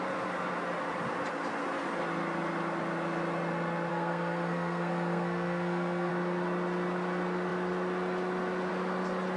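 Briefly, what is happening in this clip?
BMW M2's turbocharged straight-six heard from inside the cabin while lapping a track, running at a fairly steady pitch.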